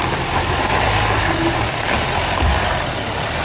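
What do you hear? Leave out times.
An off-road vehicle's engine pulling up a steep dirt slope. It runs steadily.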